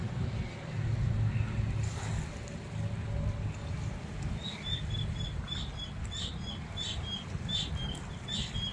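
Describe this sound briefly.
Low rumble of a twin-engine jet airliner flying overhead and climbing away, mixed with wind buffeting the microphone.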